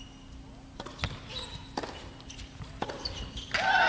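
A tennis point on an indoor hard court: a handful of sharp racket strikes and ball bounces, roughly a second apart, in a quiet hall. Near the end a crowd starts cheering.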